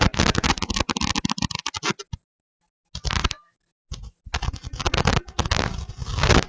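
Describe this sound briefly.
Harsh crackling, scratchy noise that keeps cutting out to dead silence and back, several times: a badly broken-up, distorted audio track.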